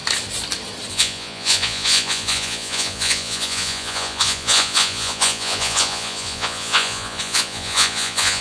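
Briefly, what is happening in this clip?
Scissors cutting through newspaper: an irregular run of short, crisp snips as the blades work along a curved pattern line.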